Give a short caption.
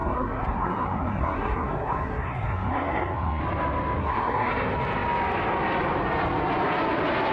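Boeing 777-300ER's GE90-115B turbofan engines climbing out after takeoff: a loud, steady jet rumble with a fan whine that slowly falls in pitch as the airliner passes and moves away.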